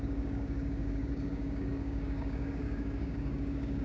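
A steady mechanical hum: one constant low tone with a low rumble under it, unchanging throughout.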